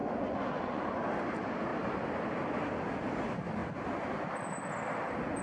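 Steady, loud city traffic noise: vehicles running along a wide street. A thin high squeal comes in near the end.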